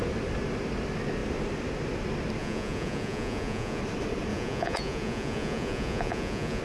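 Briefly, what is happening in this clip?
Steady low rumble of a train station's platform ambience under a large glass roof, with stationary trains alongside.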